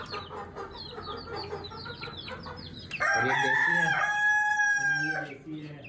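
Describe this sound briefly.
Chickens chirping and clucking in short repeated falling calls.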